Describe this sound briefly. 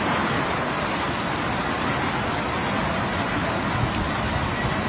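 Heavy rain pouring steadily, an even hiss that holds at one level throughout.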